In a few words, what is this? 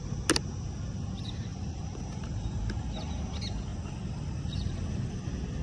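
camera mount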